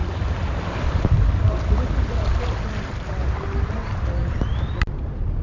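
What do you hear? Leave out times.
Wind buffeting the camera microphone outdoors by the sea.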